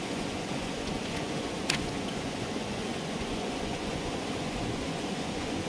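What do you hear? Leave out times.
Steady hiss of wind and lapping water.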